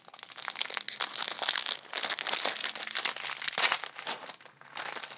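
Crinkly packaging rustled and crinkled in dense crackles as a C-clip is dug out, with a short lull about four and a half seconds in.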